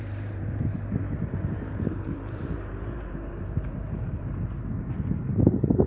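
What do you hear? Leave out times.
Inland cargo vessel's diesel engine running with a steady low hum as the ship passes close below.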